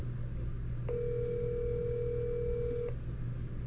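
Phone ringback tone over speakerphone: one steady ring about two seconds long, starting about a second in, while the call waits to be answered. A steady low hum runs underneath.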